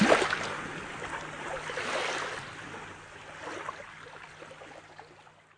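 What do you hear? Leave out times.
Small, calm-sea waves lapping and washing up a pebble beach, the water hissing and crackling through the stones in uneven surges.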